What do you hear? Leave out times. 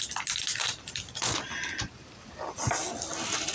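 Small, quick clicks and crinkles of jewellery and its packaging being handled.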